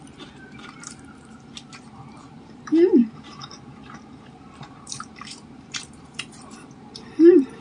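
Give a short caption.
Close-miked chewing of rice and stir-fried greens.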